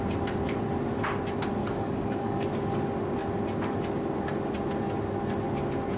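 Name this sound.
machine hum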